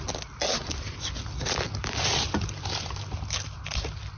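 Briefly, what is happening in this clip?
A metal blade scraping and chopping into soil around a bamboo shoot to dig it out, in irregular strokes with a few sharper knocks.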